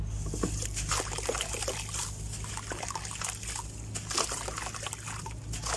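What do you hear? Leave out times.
Blocks of dry red dirt crumbled by hand into a tub of water: gritty crunching and crackling as the blocks break apart, with loose dirt trickling and splashing into the water.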